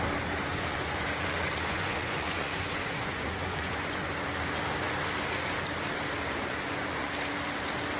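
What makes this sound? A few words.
reversing alarm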